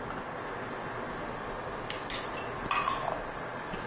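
A few light clinks and knocks of bar tools and containers handled on a steel counter, grouped in the second half, the loudest just before three seconds in with a short ring.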